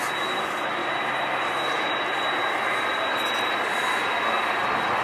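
Jet aircraft engines running, a steady noise that slowly grows louder, with a thin steady high whine over it.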